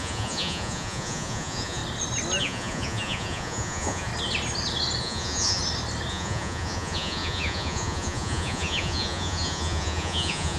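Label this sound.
birdsong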